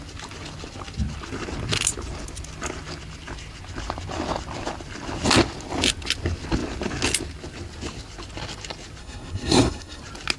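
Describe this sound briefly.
Guinea pigs crunching and gnawing on carrot in scattered short bursts.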